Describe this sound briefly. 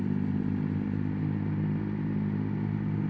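Motorcycle engine running at low, fairly steady revs while riding, heard through a mic inside the rider's helmet.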